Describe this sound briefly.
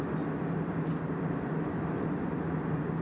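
Steady cabin noise of an Airbus A319 in flight: the drone of its IAE V2500 engines and the rush of air past the fuselage, heard from inside the cabin.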